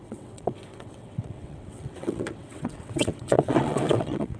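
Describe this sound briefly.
Sounds of a small styrofoam fishing boat on the water: a few sharp knocks.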